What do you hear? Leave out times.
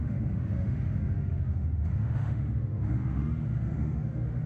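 A pack of front-wheel-drive four-cylinder dirt track race cars running together, several engines revving up and down over one another with overlapping rising and falling pitches.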